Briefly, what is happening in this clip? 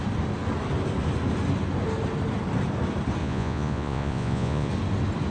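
Freight train tank cars rolling past at close range: a steady, loud noise of steel wheels running on the rails.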